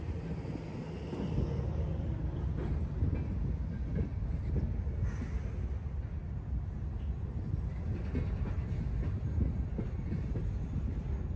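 Freight train hopper cars rolling past, with a steady low rumble and repeated clicking clatter of wheels over the rail joints; the sound eases a little near the end.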